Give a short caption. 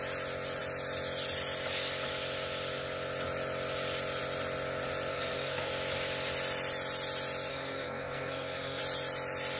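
Compressed-air spray gun spraying PU polish.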